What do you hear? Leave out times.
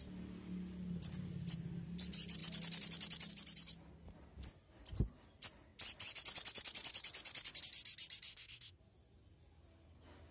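Sogon sunbird singing.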